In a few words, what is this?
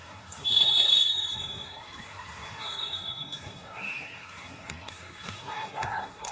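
whistle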